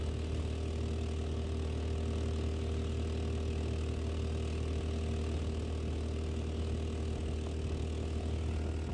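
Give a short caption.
Harbor Freight 459cc single-cylinder engine running steadily at a constant speed, pushing a jon boat.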